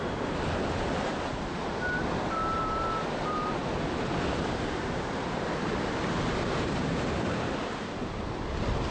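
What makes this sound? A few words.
ocean surf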